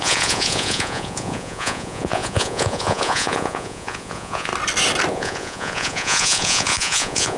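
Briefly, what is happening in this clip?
Foam board squares and plastic clips being handled on a tabletop: clips slid onto the squares' edges and squares shifted about.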